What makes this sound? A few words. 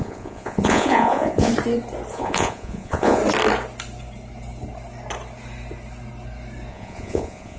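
handling noise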